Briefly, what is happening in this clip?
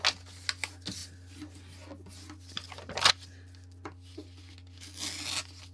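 A sheet of paper folded back and forth along a crease and torn by hand: scattered sharp crackles and rustles of the creasing.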